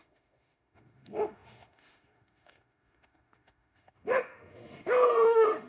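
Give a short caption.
Dogs barking as they play: several separate barks.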